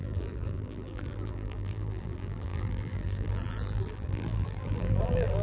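Car engine running as a low rumble, which grows louder about four and a half seconds in.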